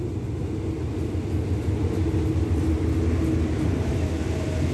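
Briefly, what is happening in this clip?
Express train drawing into the platform behind a Hitachi diesel-electric locomotive.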